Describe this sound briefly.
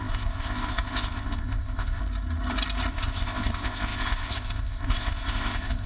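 Mitsubishi Lancer Evolution IX rally car's turbocharged 2.0-litre four-cylinder engine running hard on a gravel stage, heard from inside the cabin, with steady tyre and gravel noise underneath.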